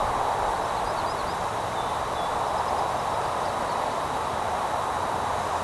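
Steady distant outdoor rumble with a few faint bird chirps about half a second in.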